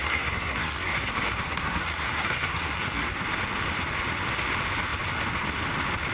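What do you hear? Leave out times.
Freefall wind rushing over a helmet-mounted camera's microphone: a loud, steady roar of air.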